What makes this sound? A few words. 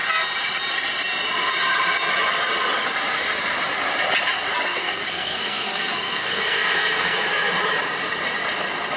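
crossing bell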